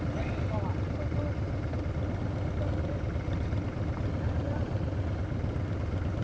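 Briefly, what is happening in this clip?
Motorcycles idling at a standstill, the BMW R1200RT's boxer twin among them: a steady low hum throughout.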